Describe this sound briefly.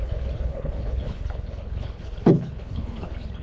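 Crab pot rope being hauled in hand over hand over the bow of an aluminium boat, with a few knocks.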